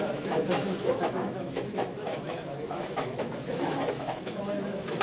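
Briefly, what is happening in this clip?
Low, indistinct murmur of voices, with a few sharp clicks scattered through it, typical of chess pieces being set down and clocks being pressed at blitz boards.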